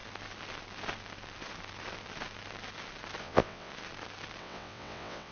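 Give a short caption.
Hiss and crackle of a worn old film soundtrack, with a steady low hum under it. A few sharp clicks stand out.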